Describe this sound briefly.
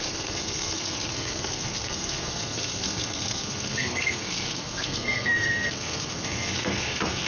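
Malpua batter frying in hot ghee in a metal pan, a steady crackling sizzle.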